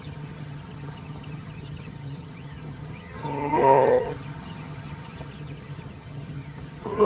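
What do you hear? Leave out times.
Two drawn-out, voice-like cries over a faint steady hiss, each falling in pitch.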